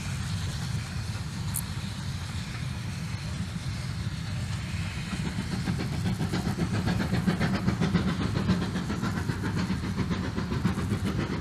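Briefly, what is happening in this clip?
Steam locomotive hauling a train of passenger coaches past at a distance: a steady rumble with the hiss of its exhaust and steam.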